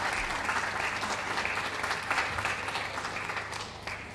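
Ringside spectators applauding with a steady patter of many hands clapping, which dies away near the end.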